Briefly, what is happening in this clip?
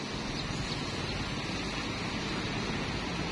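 Vehicles wading through a flooded road: a steady wash of water around their wheels with engine rumble underneath.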